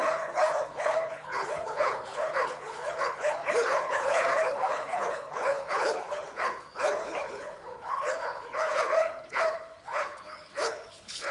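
Many dogs barking, yipping and whining at once, their short calls overlapping without a break.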